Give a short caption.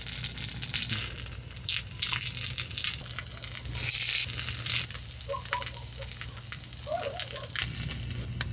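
Small wood fire crackling faintly.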